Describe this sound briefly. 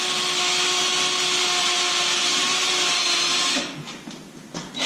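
Handheld power drill boring pilot holes through a truck's filler panel.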